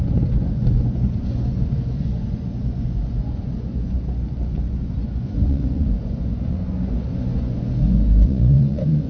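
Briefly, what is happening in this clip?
Car engine and road noise heard from inside the cabin while driving: a steady low rumble.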